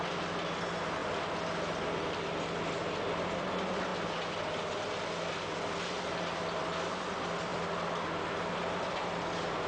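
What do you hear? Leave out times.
Komatsu PC400 high-reach demolition excavator's diesel engine running steadily with a droning hum while its crusher jaws work the concrete, with a few faint cracks of breaking concrete and debris.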